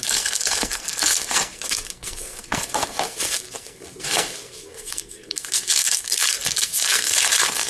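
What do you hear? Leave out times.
Foil wrappers of Panini Elite Extra Edition baseball card packs crinkling and tearing open as cards are pulled out and handled, in irregular bursts of sharp crackling.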